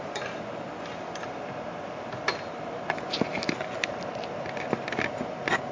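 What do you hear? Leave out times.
CNC Shark router running with a steady hum, with scattered sharp clicks and light knocks throughout.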